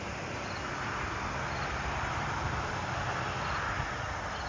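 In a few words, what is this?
car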